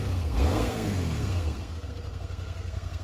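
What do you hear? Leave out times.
1987 Honda Spada (VT250, MC20) 250cc V-twin idling through its stock exhaust.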